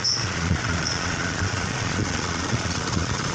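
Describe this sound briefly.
Toyota Dyna 130HT dump truck's diesel engine running with a steady low rumble while the dump bed is worked.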